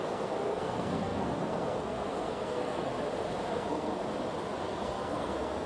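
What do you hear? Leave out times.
Heavy downpour of large raindrops: a loud, steady wash of noise that does not let up.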